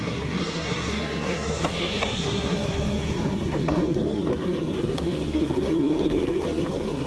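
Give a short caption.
Single-engine propeller airplane's engine running steadily close by, a continuous low drone.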